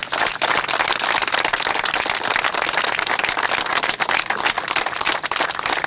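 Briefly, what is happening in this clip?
A crowd applauding, many hands clapping steadily.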